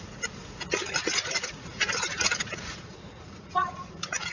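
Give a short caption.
Paper pouch of pistachio pudding mix crinkling and rustling as the powder is poured and shaken out into a bowl, in three bursts.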